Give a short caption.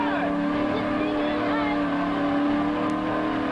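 A pickup truck's engine held at high revs as it churns through a deep mud pit, its tyres spinning and flinging mud.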